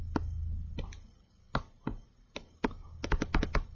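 Stylus tapping and clicking on a tablet screen during handwriting: scattered sharp taps that come quicker near the end, over a faint low hum that stops about a second in.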